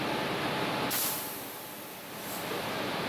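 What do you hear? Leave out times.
Indian Railways diesel locomotive running alongside the platform with a steady engine noise.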